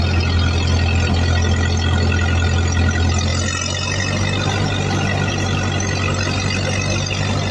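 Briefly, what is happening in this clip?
Old tractor engine running steadily while the tractor drives along a paved road, heard up close from the driver's seat as a low, even drone.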